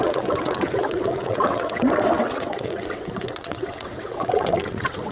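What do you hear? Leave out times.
Sea water heard underwater through the camera: muffled gurgling and sloshing that swells and fades, with scattered sharp clicks throughout.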